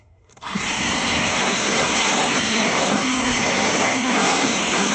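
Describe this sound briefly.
Scattered knocks and scraping of sawdust being cleared from a Wood-Mizer LX25 sawmill.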